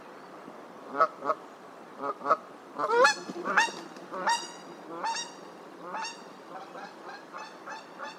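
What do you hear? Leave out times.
Canada goose honking.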